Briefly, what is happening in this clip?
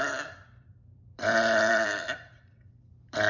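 A person burping.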